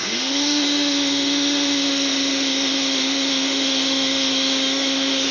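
Personal blender's motor running with its cup pressed down onto the base, blending chopped fruit and cucumber. It spins up quickly to a steady, loud whine, then winds down and falls in pitch near the end as the cup is released.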